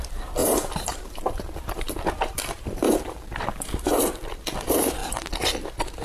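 Close-miked eating of thick Xinjiang fried rice noodles in spicy sauce: several short wet slurps as the noodles are sucked in, a second or so apart, with chewing between.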